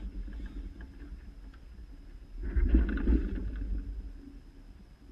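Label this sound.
handling noise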